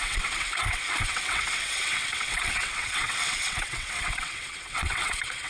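Whitewater rushing and splashing around a canoe as it is paddled through the tail of a Class III rapid, with scattered low knocks and a sharp knock about five seconds in.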